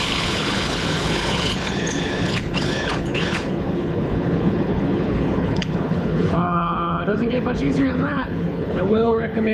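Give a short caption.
Milwaukee M18 Fuel cordless drill driving a hole saw through steel tubing in a billet tube notcher.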